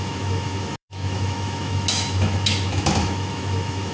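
Steady low machine hum, like an appliance or fan running, with two brief hissing rustles a little over one and a half seconds in. The sound cuts out completely for a moment about half a second in and again at the end.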